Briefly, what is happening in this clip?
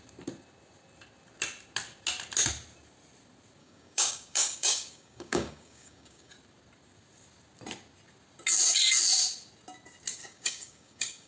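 Screwdriver and hands working on a white plastic part and thin sheet-metal plate of a dismantled light fitting: irregular clicks, taps and small knocks.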